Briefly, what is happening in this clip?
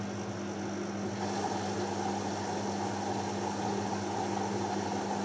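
Beko Excellence WMB81445L washing machine in the heating stage of a 60 °C cotton wash, its drum tumbling the load with a steady hum.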